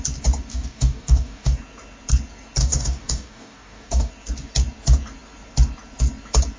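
Typing on a computer keyboard: irregular key clicks, about three a second, in short runs with brief pauses.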